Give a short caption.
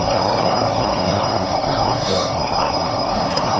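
Steady background rumble with a constant high-pitched whine and scattered small clicks.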